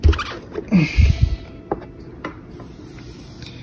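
Handling noise as an electric guitar is turned over: a few soft thumps and knocks in the first second and a half, then a few small clicks and faint scrapes.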